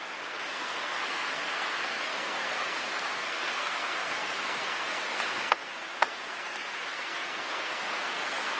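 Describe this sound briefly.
A steady rushing hiss with no tones.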